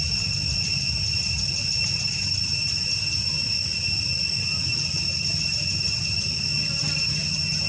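Steady high-pitched drone of insects calling at one unchanging pitch, with a low rumble underneath.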